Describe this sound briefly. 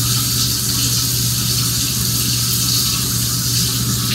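Water tap running steadily into a sink, an even hiss with a low hum beneath it.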